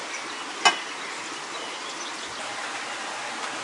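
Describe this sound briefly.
Steady outdoor background hiss with scattered short, sharp taps and clicks from raw chicken and dishes being handled on a wooden table.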